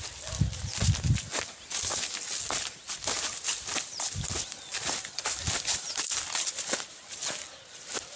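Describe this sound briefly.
Footsteps through dry grass.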